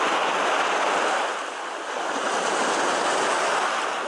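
Small sea waves breaking and washing up the shore, surging twice.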